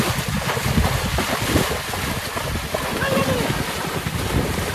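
Water splashing and sloshing as water buffalo and a wooden cart wheel churn through a flooded field, with wind buffeting the microphone.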